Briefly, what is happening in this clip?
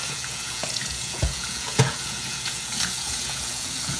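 Bathroom tap running steadily into the sink.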